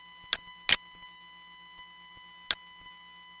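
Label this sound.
mouse click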